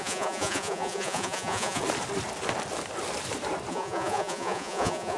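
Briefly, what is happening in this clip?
Footsteps and rustling of leaves and brush as several Great Danes and people move along a woodland path, a steady scuffling with many small irregular crackles.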